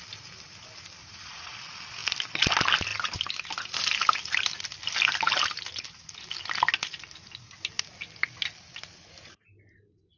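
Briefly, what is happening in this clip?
Raw peanuts deep-frying in hot oil in a mesh strainer.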